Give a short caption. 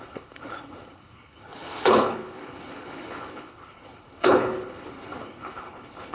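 Metal knocks and clunks from a new metal fuel tank and its hanging strap being pushed up into place under a car.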